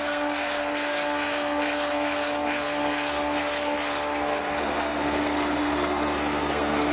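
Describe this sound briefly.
1885 Ober copying lathe running, its chain-and-sprocket drive and cutter head turning with a steady mechanical hum.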